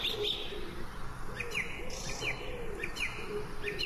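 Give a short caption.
Several songbirds chirping and singing in overlapping short, repeated calls, mixed as 8D audio that pans around the listener.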